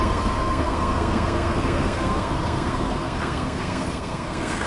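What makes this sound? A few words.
vehicle engine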